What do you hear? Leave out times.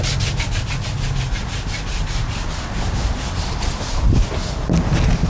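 Sandpaper on a hand sanding block rubbing down a car's painted body panels in quick back-and-forth rasping strokes.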